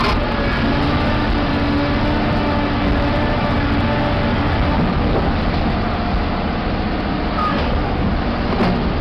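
Heavy mining-machine diesel engine running loudly and steadily as a CAT 5130B shovel rides on its Sleipner transport dollies, with a couple of brief knocks.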